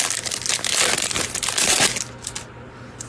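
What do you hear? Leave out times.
A trading-card pack's wrapper being torn open and crinkled.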